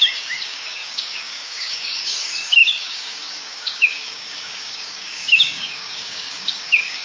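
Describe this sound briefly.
Small birds singing and calling.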